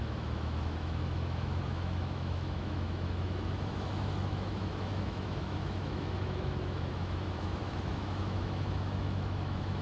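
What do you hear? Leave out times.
Cabin noise of a single-engine light aircraft landing on a grass strip.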